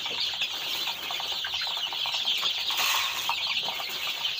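A large brood of young chicks peeping continuously in a dense, high-pitched chorus of short chirps; the chicks are hungry at feeding time.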